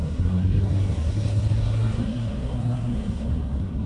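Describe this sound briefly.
A minibus engine running at idle, a steady low rumble heard from inside the cabin, with other traffic passing outside.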